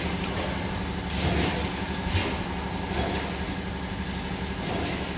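Electric airless paint sprayer's pump motor running with a steady, rapidly pulsing hum, with a few short clicks about a second and a half and two seconds in.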